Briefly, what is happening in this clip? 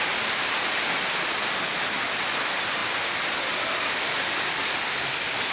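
Heavy rain mixed with hail falling steadily onto a wet tiled floor: a dense, even hiss with no let-up.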